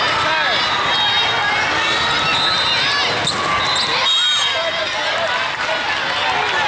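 A volleyball rally on an indoor hardwood court: the ball is struck through a set and an attack at the net, with sneakers squeaking. Players' and spectators' voices and the chatter of a crowded hall of neighbouring matches run throughout.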